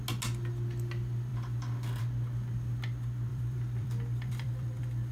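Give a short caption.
Scattered small clicks and taps of a hand screwdriver turning screws into a dental scanner's main board.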